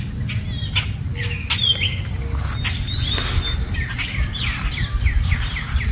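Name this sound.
bird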